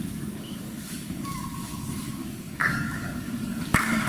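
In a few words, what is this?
applause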